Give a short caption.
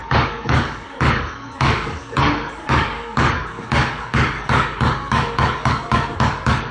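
A basketball being dribbled on a concrete garage floor.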